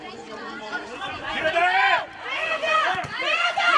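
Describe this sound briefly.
Several voices talking and calling out at once, with no single clear speaker.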